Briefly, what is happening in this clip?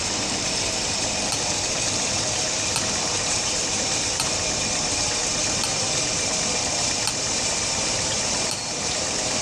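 The mechanism of a moving nativity scene running.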